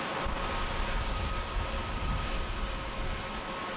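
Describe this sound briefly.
Boeing 767-300ER's jet engines running at taxi power, a steady whine over a broad rush of engine noise.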